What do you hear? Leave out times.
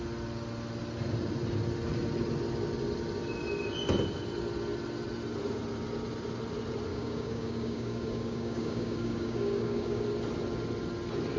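Electric motor and hydraulic pump of an HC81T-630 horizontal hydraulic scrap-metal baler running with a steady hum.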